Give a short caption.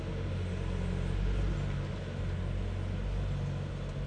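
Volvo ECR88 Plus compact excavator's diesel engine running, heard from inside the operator's cab, its note and loudness shifting now and then as the arm and bucket are worked by the hydraulics.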